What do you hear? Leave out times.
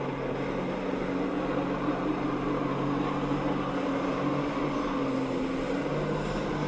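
Jet ski engine powering a flyboard.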